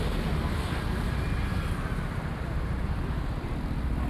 Walking through the site in protest, People and students occupied the Legislature Yuan
Taipei City, Taiwan, 3 April 2014, 13:49